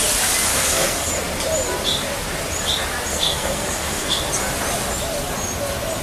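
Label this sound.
woodpecker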